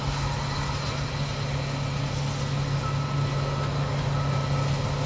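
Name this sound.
drone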